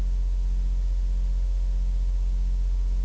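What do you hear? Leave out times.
Steady electrical hum: a strong low drone with several faint steady tones above it and a slow, even pulsing in the hum.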